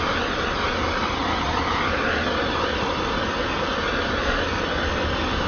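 Handheld gas blowtorch burning with a steady hiss, its flame held on a vinyl graphic decal to soften it for application.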